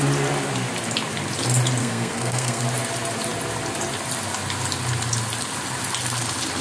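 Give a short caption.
Pakora batter deep-frying in hot ghee in a wok: a steady sizzle and bubbling with scattered small crackles.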